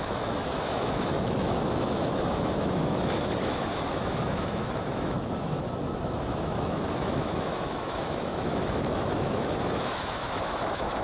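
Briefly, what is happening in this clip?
Wind rushing over the camera microphone of a paraglider in flight, a steady noise that swells in gusts a few times.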